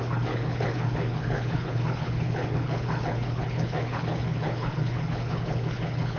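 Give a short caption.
Heavy rain pouring down and splattering on a wet concrete balcony floor, a steady hiss of drops, with a constant low hum underneath.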